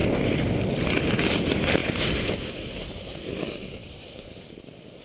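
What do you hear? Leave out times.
Snowskate ride over snow: a loud rush of wind on the helmet camera's microphone and the board hissing through the snow.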